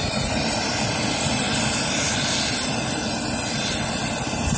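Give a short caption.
Pump driving a hydraulic puller, running steadily with a hissing, rushing noise.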